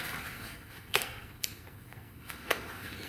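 A small cardboard box of copper cable lugs being handled and closed: cardboard rustling with small metallic clinks from the lugs inside, and two sharper clicks, one about a second in and one about two and a half seconds in.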